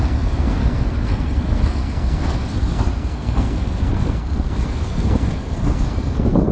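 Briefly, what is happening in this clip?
Freight cars of a CSX train rolling past: a steady rumble of steel wheels on rail, with two spells of wheel clicks over rail joints. Wind buffets the microphone, adding a low rumble throughout.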